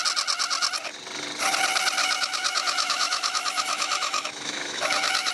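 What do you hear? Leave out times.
Scalpel blade scraping against a workpiece spinning in a small metalworking lathe, a fast rasping chatter in four stretches broken by short pauses, over the lathe's steady hum.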